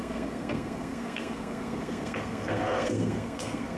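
Scattered light clicks and knocks of equipment being handled on a table, with a short, louder clatter about three seconds in.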